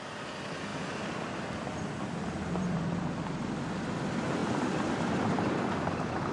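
A car pulling away: a steady rush of engine and tyre noise that swells gradually and then holds.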